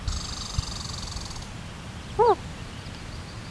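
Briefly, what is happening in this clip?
Calm lake ambience heard from a kayak: a steady low rumble with a few faint high chirps and scattered light knocks and taps from the boat.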